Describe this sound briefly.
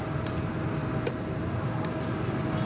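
Steady street traffic noise.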